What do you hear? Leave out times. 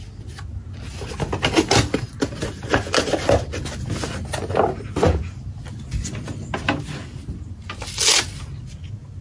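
Scattered light clicks and taps from handling a box of paper sanding discs.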